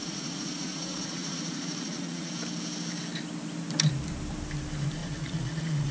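A steady low mechanical hum, with a single sharp knock about three and a half seconds in, after which a louder, wavering low drone runs until near the end.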